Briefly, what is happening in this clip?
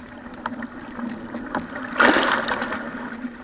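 A surfski running through rough water: a steady wash of water rushing and splashing along the hull, broken by several louder splashes.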